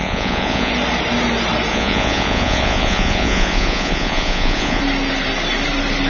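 A loaded light truck's engine running as it climbs round a bend toward the listener, under a steady rushing noise that grows slightly louder as it approaches.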